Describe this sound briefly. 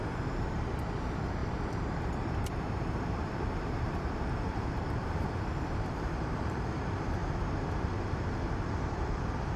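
Steady road noise of a car driving through a road tunnel, heard from inside the cabin.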